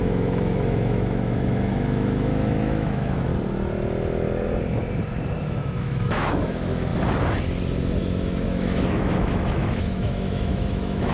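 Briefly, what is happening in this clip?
Motorcycle engine running while riding, heard from the rider's own bike, its pitch rising and falling with the throttle.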